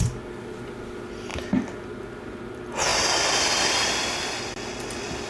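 A long, hissing breath out close to the microphone: it starts sharply about halfway through and fades over about two seconds. Two faint clicks come before it.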